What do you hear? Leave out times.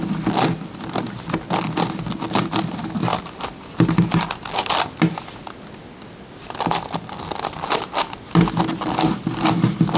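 Plastic clicking and rattling of an MF8 Gigaminx puzzle's layers being turned by hand in quick runs of turns.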